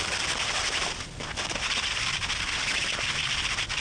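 Damp microfiber cloth rubbing across nylon tent fabric, a steady scrubbing swish with a short break about a second in, as soap residue is wiped off.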